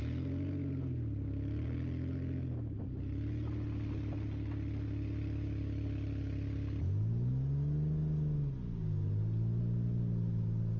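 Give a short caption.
Toyota Tacoma pickup engine revving up and down as the truck is drifted on snow.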